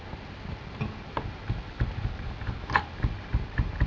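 Irregular small clicks and taps as small metal and plastic parts are handled: a miniature light bulb is screwed into its holder on a toy steam engine's generator.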